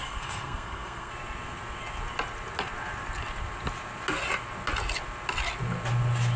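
Spoon or fork clicking against a plate while eating: about six sharp, separate clicks at irregular intervals. A steady low hum comes back near the end.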